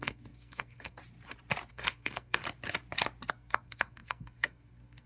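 A tarot card deck being shuffled by hand: an irregular run of card clicks and flicks, several a second, as cards slide from one hand to the other.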